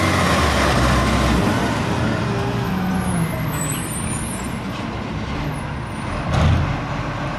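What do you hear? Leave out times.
Diesel side-loader garbage trucks driving past. One pulls away close by.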